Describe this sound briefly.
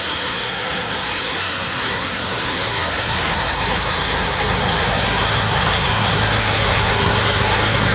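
Scania 112H truck's 11-litre six-cylinder diesel running.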